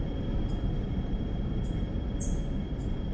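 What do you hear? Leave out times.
Inside an MTR Tseung Kwan O line M-Train in a tunnel: a steady low rumble with a thin high whine over it and a few brief faint squeaks.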